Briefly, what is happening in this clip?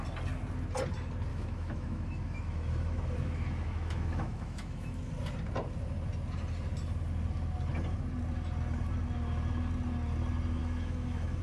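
Backhoe loader's diesel engine running steadily as it digs and loads soil, with occasional knocks and clanks from the bucket and soil.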